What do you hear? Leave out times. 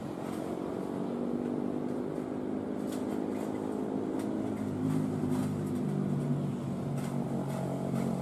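Boeing 737 jet engines on a landing approach, a loud whine of several tones that build as the airliner comes closer, bending down and back up in pitch as it passes.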